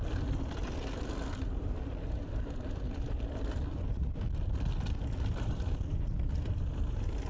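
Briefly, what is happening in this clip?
Yeti mountain bike rolling along dirt singletrack, recorded from a chest-mounted action camera. A continuous, loud rumble of tyres on dirt and wind on the microphone runs throughout, with frequent clicks and rattles from the bike over bumps.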